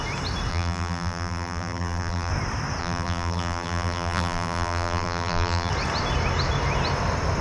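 Outdoor ambience with a steady low rumble, birds chirping in short downward-sliding notes, and a steady high-pitched whine.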